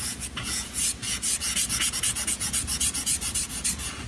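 Stick of charcoal scratching across drawing paper in quick, faint back-and-forth shading strokes.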